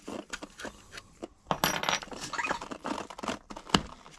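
Small parts and tools clinking, clicking and rattling as an RC truck is put back together by hand, with one sharp click about four seconds in.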